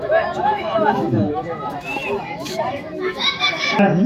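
Chatter of a group of people talking at once, many voices overlapping with no one speaker standing clear, and one higher voice coming forward near the end.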